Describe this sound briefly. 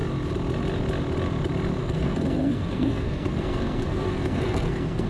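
Dirt bike engine running hard while being ridden, a dense, busy engine sound.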